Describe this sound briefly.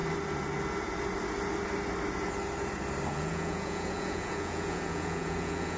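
Heavy diesel engines of a CLAAS Lexion 760 combine harvester and a New Holland tractor running under load while trying to pull the combine out of the mud.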